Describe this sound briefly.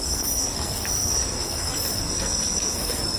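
Night-time forest insect chorus.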